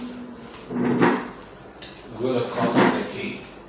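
Plastic chair scraping across the floor in two strokes, about a second in and near three seconds in, as it is pulled up to the table and sat on.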